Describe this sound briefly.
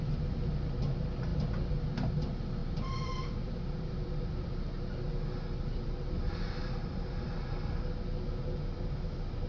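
Running noise of a Kintetsu electric train heard from inside the car, a steady low rumble with a faint steady hum, easing slightly as the train slows alongside the station platform.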